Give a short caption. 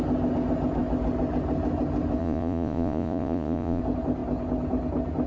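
Bosch EcoSilence Drive washing machine spinning an unbalanced load: a steady brushless-motor hum and drum rumble that slowly fades.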